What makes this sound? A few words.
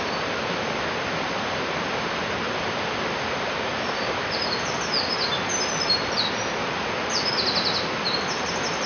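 wren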